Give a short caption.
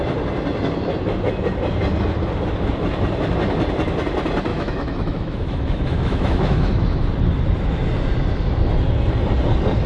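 BNSF intermodal freight train's trailer-carrying cars rolling past close by. The wheels run on the rails with a steady, loud noise that does not let up.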